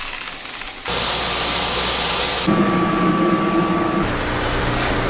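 Green coffee beans poured from a scoop into a plastic tub with a rattling hiss, then the steady whirring hum of a coffee roaster's machinery as its cooling tray stirs freshly roasted beans. The sound changes abruptly a few times.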